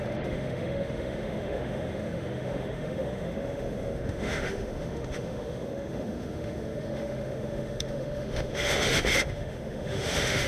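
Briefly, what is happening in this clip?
Small motorboat's engine running steadily in the distance as a constant hum. Several short rushes of noise break over it.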